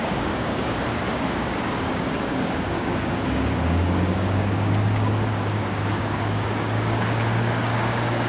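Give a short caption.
Steady road traffic: motor vehicles passing on a busy road.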